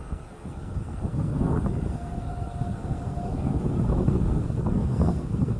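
Electric multiple unit (EMU) local train running away along the track: a low rumble that builds about half a second in and stays strong, with a brief faint steady whine a little past one and a half seconds in.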